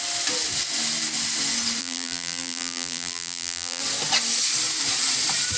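Tomatoes, onion and ginger sautéing in oil in a wok: a steady sizzle, with a metal spatula stirring and scraping against the pan and one sharp clink about two-thirds of the way through.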